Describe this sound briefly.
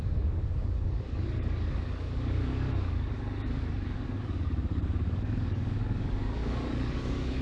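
AKT RX1 motorcycle engine running steadily while riding along a dirt track.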